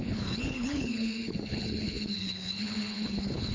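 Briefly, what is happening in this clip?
A tricopter's electric motors and propellers whining in fast low flight, the pitch wavering up and down with the throttle, heard from the onboard camera with heavy wind rumble on the microphone.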